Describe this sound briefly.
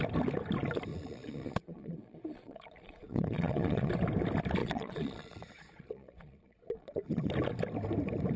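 Underwater breathing of a diver.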